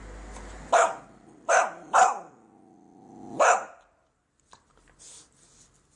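Boxer puppy barking four times at a devil's coach-horse beetle, three barks close together and a fourth about a second and a half later.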